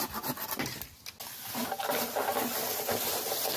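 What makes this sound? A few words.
hand saw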